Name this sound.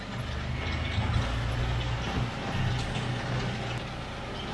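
UTV engine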